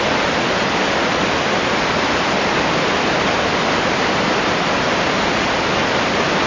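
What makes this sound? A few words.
water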